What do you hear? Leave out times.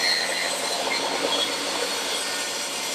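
DeWALT DWE7485 table saw ripping a board of scrap softwood, its blade cutting along the length of the piece.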